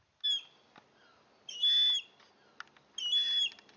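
Juvenile gull calling: three high, whistled calls, a short one, then a longer and louder one about two seconds in, then a third near the end.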